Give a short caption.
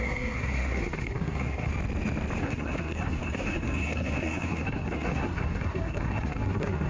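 Motorcycle engine running steadily while riding, heard from the bike with wind and road noise.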